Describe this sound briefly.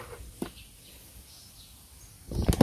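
Scattered knocks and clicks of objects being handled.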